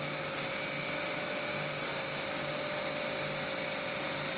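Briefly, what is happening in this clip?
Kabra blown film extrusion line running, a loud, steady machine whir from its motors and the blower feeding the air ring. Several constant hum tones sit within it.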